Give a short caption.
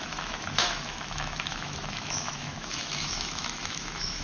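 Hot oil sizzling steadily as tapioca-filled spring-roll-wrapper pockets deep-fry in a pan, with a few sharp clicks of metal tongs against the pan.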